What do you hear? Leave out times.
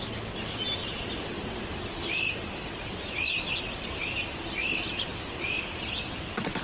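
Horse hooves galloping.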